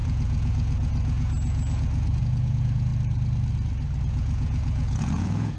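Rock buggy's engine working as the buggy climbs a rock ledge. The engine note steps up about two seconds in, then falls away with a dip in loudness near the end as the throttle comes off.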